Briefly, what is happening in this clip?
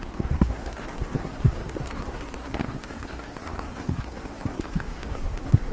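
Steady rain falling, with many single drops ticking close by.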